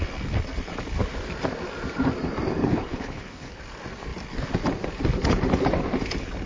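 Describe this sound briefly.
Specialized Stumpjumper Evo mountain bike riding down a loose dirt downhill trail: tyres rolling and crunching over soil and roots, with rattling clicks from the bike and wind buffeting the GoPro's microphone.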